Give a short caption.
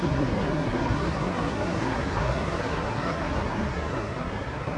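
Ocean waves breaking.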